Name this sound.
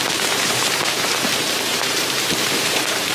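crackle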